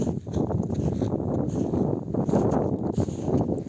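Wind buffeting a phone's microphone outdoors: a loud, rough, continuous rumble that flutters irregularly.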